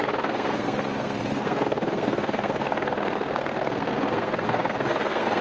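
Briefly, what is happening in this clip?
Helicopter hovering with a work cage slung beneath it on a long line, its rotor and engine running steadily.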